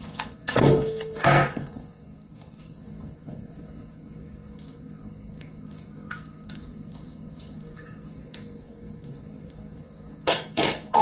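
A metal spoon knocking against a stainless steel mixing bowl twice about half a second in, the first knock ringing briefly. Faint clicks follow while seasoning is spooned over raw pork, and a quick cluster of knocks comes near the end.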